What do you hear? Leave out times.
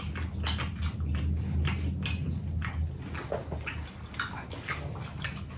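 Close-miked eating: biting and chewing squid ramen with bean sprouts, heard as many short, irregular wet clicks and smacks.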